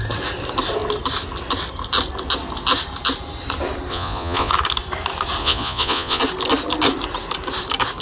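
Hand-held trigger spray bottle spritzing liquid onto a potted plant, mixed with crackly rustling of leaves and buds being handled: faint, irregular short clicks and crackles, several a second.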